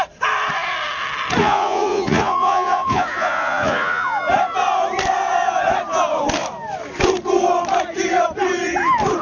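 A football team performing a haka: many young men's voices shouting the chant together, with repeated sharp slaps of hands on bodies.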